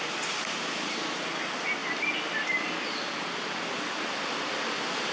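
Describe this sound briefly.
Steady outdoor ambient hiss.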